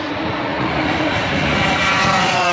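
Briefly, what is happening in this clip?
GP3 single-seater race cars passing one after another at speed, about eight or nine drive-bys, each engine note swelling and dropping in pitch as the car goes by.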